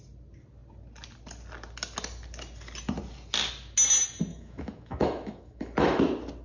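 A string of clicks, knocks and rustles from kitchen handling: a metal measuring spoon clinking, then a plastic storage bin set down on a stone countertop and its lid opened. The loudest knock comes about five and a half seconds in.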